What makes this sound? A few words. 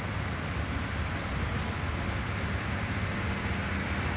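locomotive engine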